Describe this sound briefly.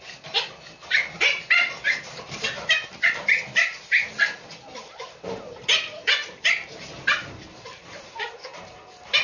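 Miniature schnauzer puppies play-fighting.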